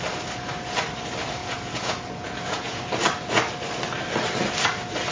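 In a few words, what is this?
paper towel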